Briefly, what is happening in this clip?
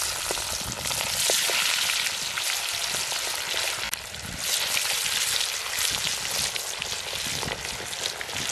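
Marinated fish pieces deep-frying in hot oil.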